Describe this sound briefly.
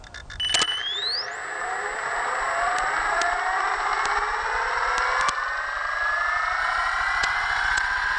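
Electric motor and main rotor of a T-Rex 700 RC helicopter spooling up.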